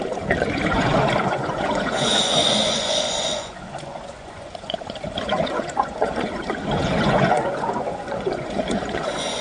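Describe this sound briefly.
A scuba diver breathing through a regulator, heard underwater.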